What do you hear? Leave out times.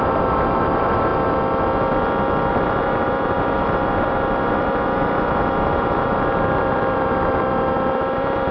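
Twin 2212 brushless motors with pusher propellers whining steadily in flight, heard through the plane's onboard camera with a rush of air noise beneath.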